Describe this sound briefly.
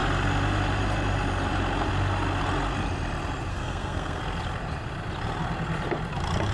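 Tractor diesel engines running steadily as a front-blade tractor pushes soil.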